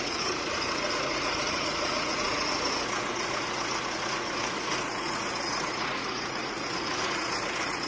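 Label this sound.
tractor engine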